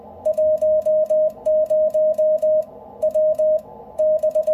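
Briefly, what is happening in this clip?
Icom IC-705's CW sidetone sending a stored keyer memory in Morse code: one steady tone of about 600 Hz keyed on and off in dots and dashes. The message spells out the operator's name, QTH Melbourne, the radio and its power (705, 10 W) and ends with BK.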